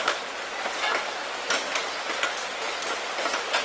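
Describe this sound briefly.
Steady rain against a window pane: a continuous hiss with frequent separate drops tapping on the glass.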